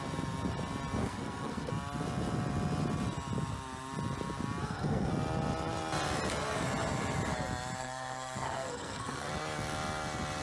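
Small gas engine running, its pitch rising and falling unevenly.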